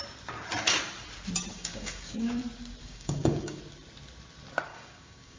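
Wooden spoon stirring cooked black-eyed peas and bacon in a hot frying pan, the food sizzling, with a string of knocks and scrapes over the first three or four seconds. It quietens after that, with a single sharp click near the end.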